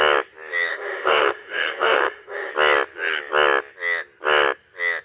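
Male Indian bullfrog calling, its paired blue vocal sacs puffing out with each call. It gives a string of short, loud croaks, about two a second.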